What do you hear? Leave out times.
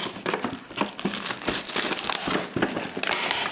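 Cardboard packaging being pulled and rustled by hand in uneven, crackling strokes as a headset that is stuck in its box is worked loose.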